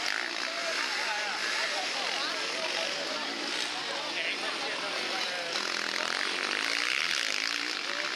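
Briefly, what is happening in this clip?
Several racing quad (ATV) engines revving, their pitch repeatedly rising and falling as the quads accelerate through the bends, with several engines overlapping.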